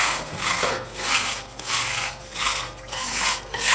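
Fingers crushing and rubbing microwave-browned shredded coconut against a plate: a repeated dry, crunchy rasping, about two strokes a second.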